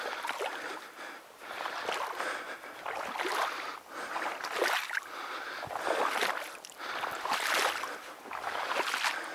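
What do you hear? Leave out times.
Footsteps wading through shallow marsh water.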